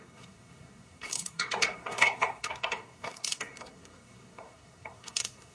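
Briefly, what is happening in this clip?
Metallic clicks and clinks of a 10 mm socket driver tightening the lock nut on the governor arm of a Kohler V-twin engine. They come in irregular bunches of sharp, slightly ringing clicks.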